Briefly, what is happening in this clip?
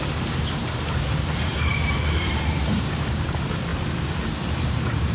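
Belted Galloway steer chewing a mouthful of hay, over a steady low rumble.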